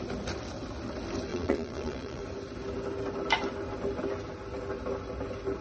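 Pot of chicken broth boiling and bubbling as half-cooked fusilli is tipped in, with a few light clicks, the sharpest about three seconds in.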